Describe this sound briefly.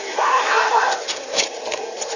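Three short bursts of a DeWalt 20V cordless circular saw cutting plywood.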